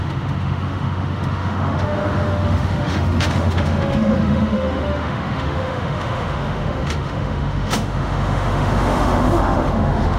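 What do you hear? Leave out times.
Flatbed tow truck's engine running steadily, with passing highway traffic swelling and fading.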